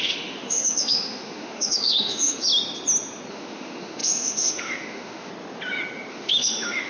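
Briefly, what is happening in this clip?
Birds chirping and calling in varied short, high notes over a faint steady hiss.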